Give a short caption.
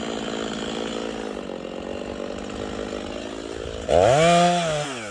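Stihl two-stroke chainsaw idling and revved up in several bursts.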